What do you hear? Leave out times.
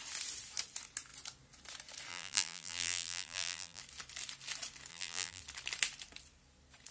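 Plastic courier mailer bag crinkling and rustling as it is handled and cut open with scissors, with scattered sharp crackles and snips.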